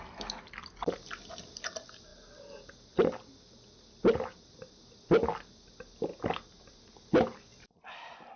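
Gulping a drink from a glass bottle: five loud swallows about a second apart, after a little chewing, ending in a short breathy exhale.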